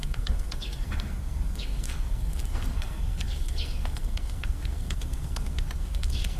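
Eurasian tree sparrows pecking at seed in a plastic tray, a rapid irregular run of light ticks, with a few short high chirps, over a steady low rumble.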